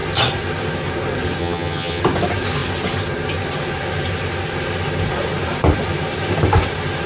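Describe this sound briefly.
Napa cabbage and mushroom soup coming to the boil in a large aluminium pan, bubbling and hissing, with a few sharp clicks.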